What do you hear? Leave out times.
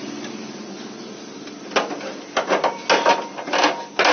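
Screwdriver and hand working on the sheet-metal frame inside an opened copier's paper-feed section: one sharp metallic click.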